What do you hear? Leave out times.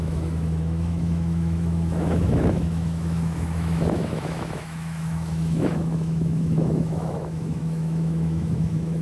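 Jet ski engine running at a steady pitch under way, with wind noise on the microphone and several brief splashes of water.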